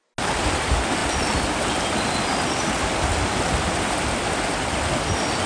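Shallow rocky stream, water rushing steadily over stones; it starts suddenly after a brief silence near the start.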